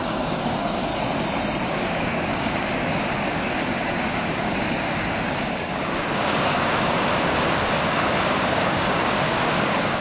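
Water rushing over a low weir on a small river: a steady rush that gets louder about six seconds in.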